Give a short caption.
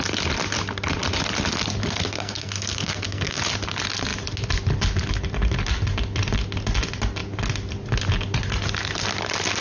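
Something crinkly being crumpled and handled continuously.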